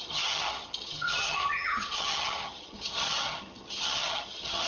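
Hands rubbing and tossing dry crushed chips and breadcrumbs together in a small bowl: a gritty rustle in regular strokes about once a second. A brief whistle-like squeak sounds between one and two seconds in.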